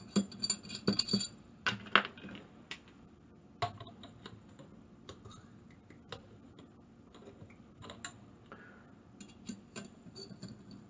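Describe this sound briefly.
Light clicks, ticks and scraping of small metal parts being handled.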